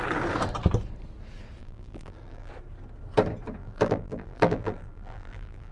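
A cargo van's spare tire dragged out across asphalt from under the rear bumper, scraping for about a second and ending in a thump. Then three sharp knocks a little over half a second apart, with a few fainter ones after, as the tire and tools are handled.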